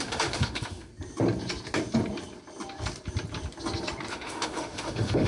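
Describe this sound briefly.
Irregular metal knocks, clanks and rattles from men handling a small farm tractor's engine by hand, with a few louder knocks among fainter clicking.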